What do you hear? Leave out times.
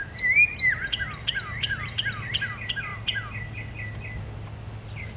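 Backyard songbirds singing.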